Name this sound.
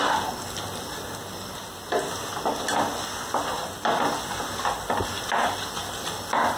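stirring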